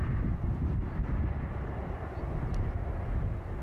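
Four-engine Boeing 747-400 jetliner landing: a loud, steady, low jet rumble with a noisy hiss above it.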